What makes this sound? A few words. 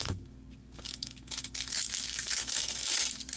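plastic wrapper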